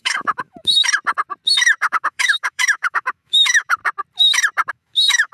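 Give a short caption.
Grey francolin (teetar) calling.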